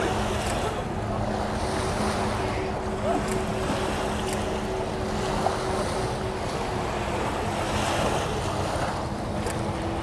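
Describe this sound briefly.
Small river waves washing onto the shore, with wind buffeting the microphone. Under them runs a steady low drone from passing ships' engines.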